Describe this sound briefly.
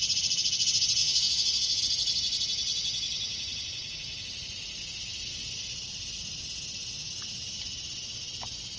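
Insect chorus in the swamp.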